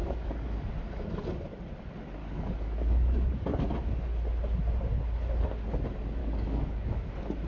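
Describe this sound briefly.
Jeep driving slowly over a rocky trail.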